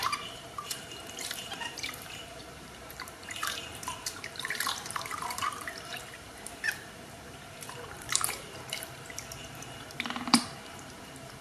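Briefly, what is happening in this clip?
Water dripping and splashing in a plastic washbasin as a baby monkey is washed by hand, with irregular drips and small splashes.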